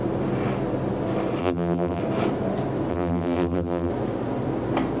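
Hand carving gouge paring small cuts in white pine: short, irregular scraping cuts, about one or two a second, the sharpest near the end, over a steady background hiss.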